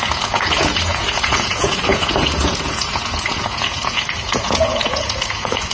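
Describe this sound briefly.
Shallots, garlic cloves and dried red chillies frying in hot oil in a nonstick pan, a steady sizzle with many scattered pops and crackles, as a wooden spatula stirs them.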